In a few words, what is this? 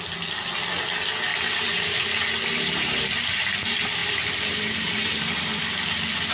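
frying food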